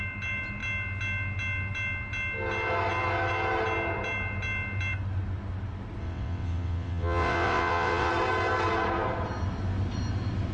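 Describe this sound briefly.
A diesel freight locomotive approaching. Its multi-chime air horn sounds a short blast.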